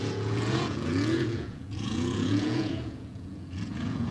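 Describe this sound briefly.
Engines of two modified tough-truck race trucks revving hard and easing off again and again as they race a dirt obstacle course. The pitch rises and falls several times.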